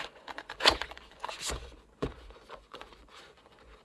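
Handling noises: a sharp knock about a second in, then a few scattered knocks and light rubbing as objects, a smoothie bottle and a cardboard product box, are moved about.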